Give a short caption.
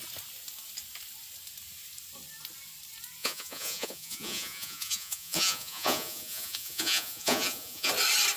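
A utensil scraping and stirring chorizo, potatoes and eggs frying in a pan, with a steady sizzle.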